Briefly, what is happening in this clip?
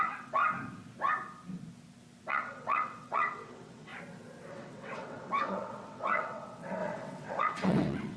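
Small dogs barking repeatedly in quick runs of three or four short barks.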